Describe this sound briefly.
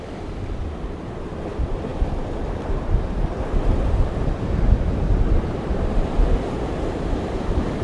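Sea waves surging and breaking against shoreline rocks, with wind buffeting the microphone.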